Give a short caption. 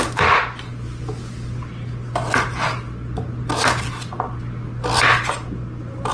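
Kitchen knife cutting sweet potatoes on a wooden cutting board.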